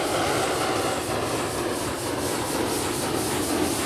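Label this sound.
steam locomotive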